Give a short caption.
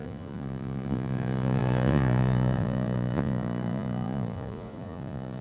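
A motorcycle passes close by.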